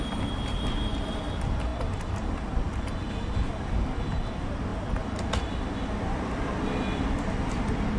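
Steady low background rumble with a few faint, separate clicks of a computer keyboard and mouse as text is typed and edited.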